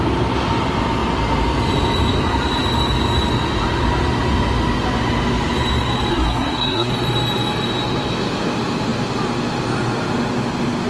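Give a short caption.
Light rail train pulling into the station and slowing to a stop.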